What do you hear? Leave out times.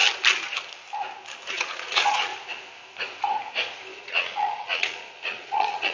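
Kapalabhati breathing.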